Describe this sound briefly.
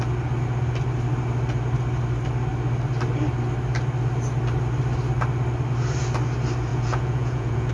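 Steady low mechanical hum with faint scattered clicks.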